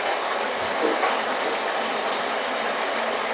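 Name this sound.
frying sugar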